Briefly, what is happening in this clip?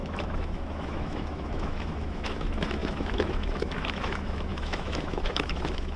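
A lifted Nissan Pathfinder R50 crawling over rocks. The engine runs steadily under a constant stream of irregular clicks and knocks from tyres and suspension working over the rock.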